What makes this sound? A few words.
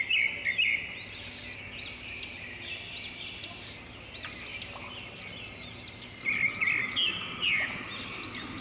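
birds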